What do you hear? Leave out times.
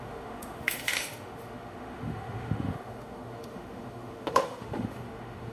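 Metal chopsticks clinking against a stainless steel pot of braising chicken.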